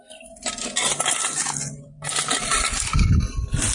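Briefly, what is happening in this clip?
A hoe blade chopping and scraping into loose dirt in irregular strokes.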